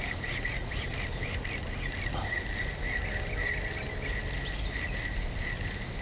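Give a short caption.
Crickets and other insects trilling in a steady chorus, with one fast, pulsing trill standing out above several steady higher ones.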